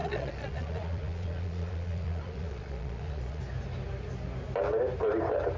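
A steady low hum, with faint crowd chatter over it, at a launch-viewing site during a space shuttle countdown.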